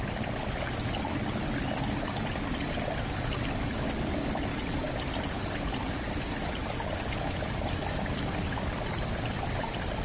Cascades, Belgrade, Missouri, USA - Cascades
Recording between two cascades in a shut-in tributary of the Black River